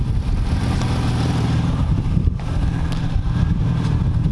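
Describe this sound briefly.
BMW E36 M3's S50 inline-six engine idling steadily with no rod knock, running on freshly replaced rod bearings.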